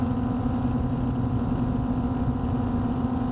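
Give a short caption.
Hubsan X4 Pro quadcopter's motors and propellers running at a steady high hum in flight.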